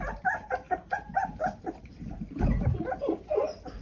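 Four-week-old Australian Labradoodle puppies whimpering and yipping in a quick run of short, high squeaks, about four or five a second, with a louder low bump about two and a half seconds in.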